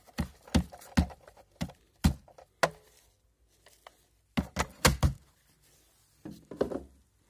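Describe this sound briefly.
Hands handling an iRobot Roomba e5 robot vacuum: scattered clicks and knocks of its plastic parts.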